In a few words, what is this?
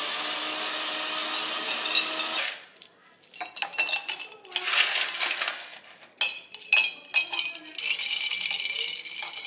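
ice in glass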